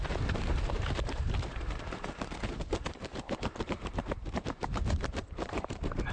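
Dense, irregular crackling and rustling over gusty wind buffeting on the microphone.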